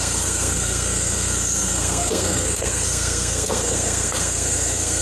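An engine idling steadily, with a sharp knock a little over two seconds in and a few lighter clicks after it.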